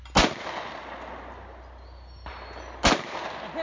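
Two shotgun shots about two and a half seconds apart, each followed by a trailing echo: a report pair of clay targets being shot at.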